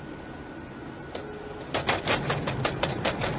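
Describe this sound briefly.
Road noise inside a car.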